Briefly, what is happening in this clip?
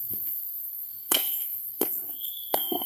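Short-handled hand pick chopping into dry, compact soil.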